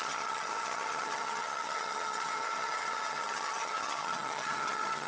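Vertical milling machine running, with a steady motor and spindle whine holding several constant tones over a loud, even machine noise.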